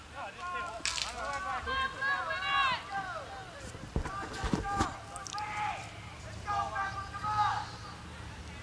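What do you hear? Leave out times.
Voices shouting and calling out across an open soccer field in short bursts.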